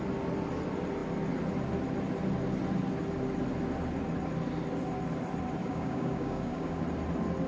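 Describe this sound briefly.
Steady mechanical hum with several held tones over a low rushing noise, unchanged throughout.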